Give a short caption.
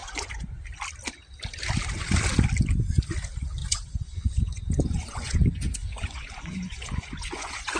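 Feet wading through shallow seawater, sloshing and splashing with each step.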